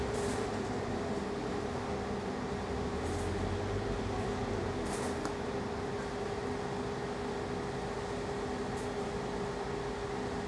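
Interior noise of a Scania K310UD double-decker bus: its five-cylinder diesel engine and drivetrain running with a steady drone and a constant whine, and the low rumble swelling near the start and again about three seconds in. Occasional light clicks from the cabin fittings.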